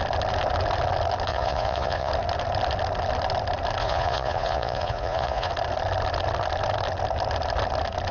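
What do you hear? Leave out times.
Trek Top Fuel 9.8 full-suspension mountain bike coasting fast down a gravel forest road: steady rolling noise of the tyres on loose gravel with a continuous buzz and small rattles and knocks from the bumps.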